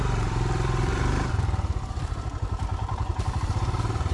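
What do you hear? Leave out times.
Motorcycle engine running hard, its revs rising and falling again and again as the throttle is worked.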